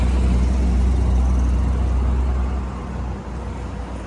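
A motor vehicle passing close by on the road: a loud low engine and road rumble that is strongest at first and fades away after about three seconds.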